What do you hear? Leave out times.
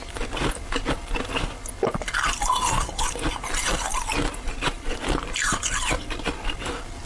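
Close, continuous crunching as frozen slush ice is bitten and chewed: dense, rapid crackles of ice breaking between the teeth.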